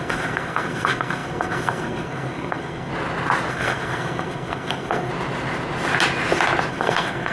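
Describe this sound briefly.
A sheet of origami paper being folded and creased by hand: faint, irregular crinkles and crackles in clusters, with a few sharper snaps of stiff paper.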